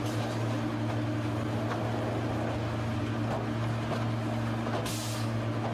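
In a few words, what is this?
sawmill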